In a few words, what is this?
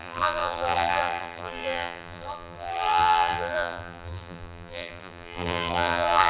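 shouting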